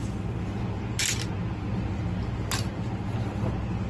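Two short clicks from objects being handled, the first about a second in and the second near three seconds, over a faint steady hum.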